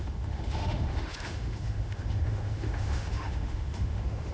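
Water sloshing and splashing lightly around a kayak hull as the kayak moves off from shore, over a steady low rumble.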